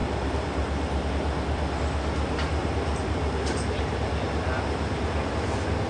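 Inside a KiHa 20 diesel railcar: its underfloor DMH17 diesel engine running with a steady low drone, along with the car's running rumble, and a couple of light clicks about two and a half and three and a half seconds in.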